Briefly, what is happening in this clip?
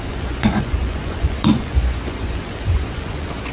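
Small handling noises: scattered light clicks and taps.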